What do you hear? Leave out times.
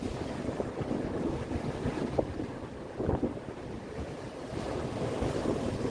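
Sea surf washing in and out along the shore, with wind buffeting the microphone.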